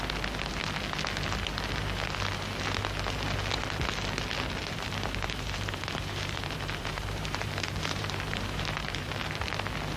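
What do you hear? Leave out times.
Small wood campfire crackling, with a dense, steady run of small sharp pops and snaps.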